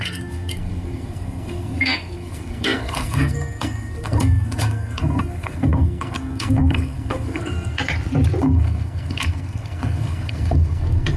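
A spatula stirring and tapping in a non-stick pan of boiling water with dry instant-noodle pieces, making irregular clicks, knocks and scrapes. A steady low bubbling runs underneath.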